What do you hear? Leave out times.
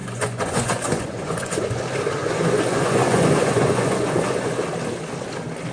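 LG front-loading washing machine's drum tumbling a load of wet towels with the door open, water sloshing and splashing in swells.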